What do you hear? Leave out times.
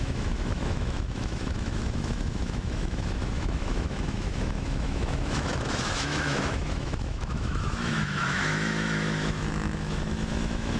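KZ-class racing kart's 125cc two-stroke engine at race pace, heard from the driver's seat: the revs rise and fall through corners and gear changes.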